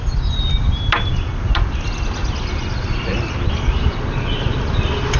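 Wind buffeting the microphone with a steady low rumble, while birds chirp faintly. Two sharp clicks come about a second and one and a half seconds in.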